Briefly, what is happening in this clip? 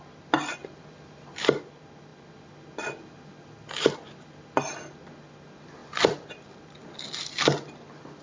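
Knife chopping a leek on a wooden cutting board.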